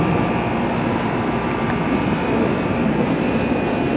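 Steady background noise: an even rushing hiss with a faint steady hum, unchanging throughout.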